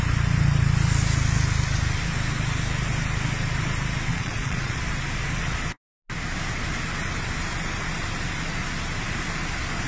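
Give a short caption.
Steady rush of fast-flowing flash-flood water, a broad even hiss.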